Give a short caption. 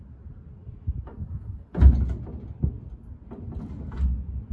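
Scattered knocks and creaks.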